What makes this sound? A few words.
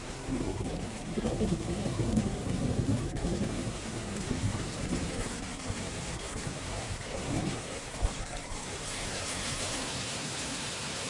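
rain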